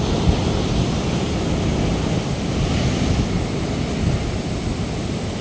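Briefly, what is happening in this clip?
Sea waves breaking on rocks and washing up a sandy shore in a steady surf noise, with wind buffeting the microphone.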